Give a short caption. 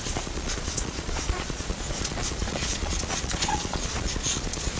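Three-week-old Tibetan terrier puppies suckling from their mother: faint, irregular soft clicks and smacks of nursing.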